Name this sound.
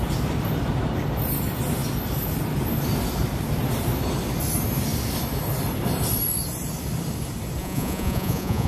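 freight train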